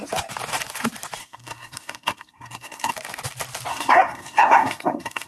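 A dog barks about three times in the second half, short loud barks, over light crackling of a padded mailer being handled.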